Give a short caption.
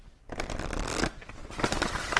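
A deck of tarot cards being shuffled by hand: two spells of papery rustling and card slaps.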